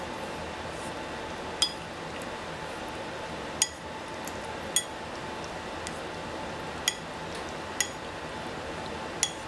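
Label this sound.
utensil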